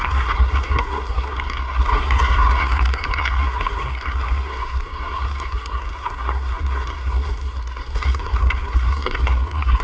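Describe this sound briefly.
Mountain bike riding over a rocky dirt trail, heard through a bike-mounted camera: a steady wind rumble on the microphone with constant rattling and knocks from the tyres and bike over the rocks.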